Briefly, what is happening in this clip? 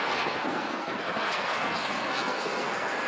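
The twin rear-mounted Rolls-Royce BR710 turbofans of a Bombardier Global Express XRS business jet, flying low on approach with its landing gear down, making a steady jet roar.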